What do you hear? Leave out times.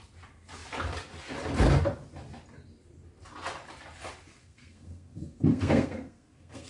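Groceries being put away in a kitchen fridge.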